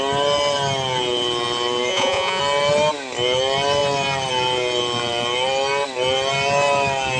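Stihl two-stroke chainsaw cutting through a thick log, its engine note wavering up and down under load, with a brief dip about every three seconds.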